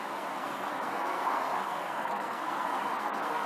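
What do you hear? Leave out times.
Foaming water rushing steadily down a narrow ditch: backed-up water draining off through a culvert freshly cleared of a beaver plug.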